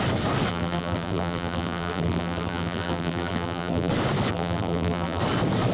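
Steady road and wind noise from a vehicle travelling at about 50 km/h, with wind on the microphone and a faint steady whine underneath.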